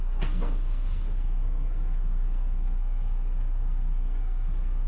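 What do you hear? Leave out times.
City bus engine idling with a steady low rumble, heard from inside the bus while it waits at a red light.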